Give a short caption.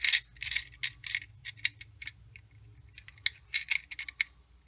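Small plastic Lego pieces clicking and clattering as skis and poles are handled and fitted into a Lego roof section: scattered light clacks, some in quick clusters.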